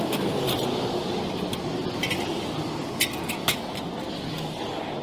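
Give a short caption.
A motor vehicle going by on the street.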